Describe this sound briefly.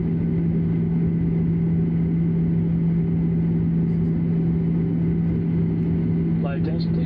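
Boeing 737-900ER's CFM56-7B turbofan engines at low taxi power, heard inside the cabin: a loud, steady drone with a strong low hum.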